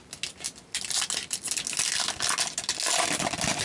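Foil hockey card pack wrapper being torn open and crinkled by hand. It starts about a second in, with the loudest tear shortly after three seconds.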